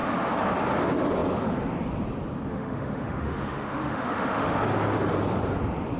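Diesel railcar train of JNR KiHa 40-series cars passing close by: a rumble of engines and wheels on rail that swells twice, about half a second in and again near the end.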